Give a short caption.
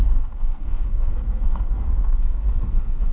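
Vehicle driving slowly on a gravel road: a steady low rumble of engine and tyres throughout.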